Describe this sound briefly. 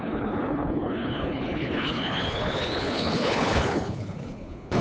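F-15E Strike Eagle's twin jet engines roaring as it passes low overhead.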